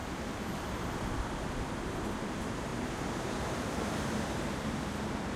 City ambient 01
town, field-recording, ambience, noise, ambient, city, traffic, stereo, street